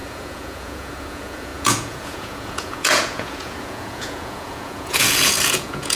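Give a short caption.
Zenit 122 35mm SLR shutter mechanism.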